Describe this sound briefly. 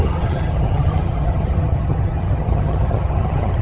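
Heavy double-trailer truck's diesel engine running steadily under load on an uphill climb: a deep, even rumble with road noise.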